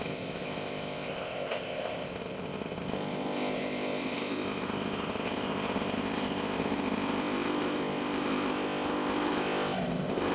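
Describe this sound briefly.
2006 Yamaha YZ450F's single-cylinder four-stroke dirt bike engine running under way.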